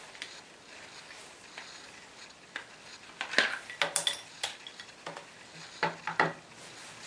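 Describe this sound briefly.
Scattered knocks and clinks of an antique wooden plough plane being handled and taken apart on a workbench, its wooden stems, wedge and iron knocking together and set down on the bench.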